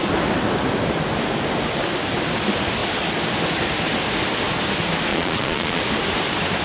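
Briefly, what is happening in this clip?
Steady rush of a creek's water falling and running over rocks, an even sound without a break.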